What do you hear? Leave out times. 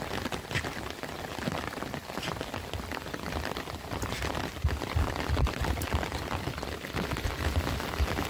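Steady rain falling, a dense hiss of many small drops.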